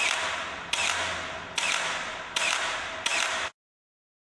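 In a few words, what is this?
rifle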